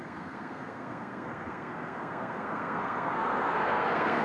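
A passing vehicle, its noise swelling steadily and loudest near the end.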